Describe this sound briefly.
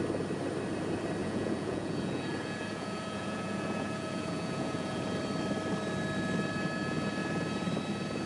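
Helicopter engine and rotor noise heard inside the cabin on the approach to landing.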